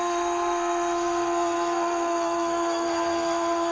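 A football commentator's long, unbroken shout of "gol" on one steady note, celebrating a goal.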